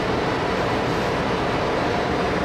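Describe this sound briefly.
Steady, unbroken rushing noise like a blower or air flow running, with a few faint steady whistling tones over it.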